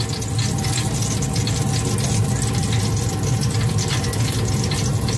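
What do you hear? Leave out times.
Pork slices sizzling on a grill, a steady hiss full of fine crackles and pops of spitting fat, over a steady low hum.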